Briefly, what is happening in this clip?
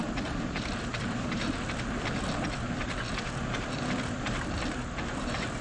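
A bicycle being ridden along a trail: steady rushing tyre and wind noise on the microphone, with a fast, even ticking running through it.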